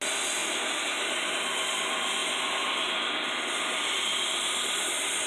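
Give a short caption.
Belt grinder running with a hardened steel cleaver blade held against the belt, grinding in the bevel.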